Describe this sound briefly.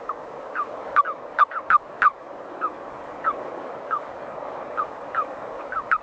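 A chorus of edible frogs (the green frog proper).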